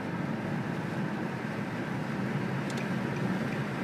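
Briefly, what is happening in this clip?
Steady road and engine noise heard from inside a moving car.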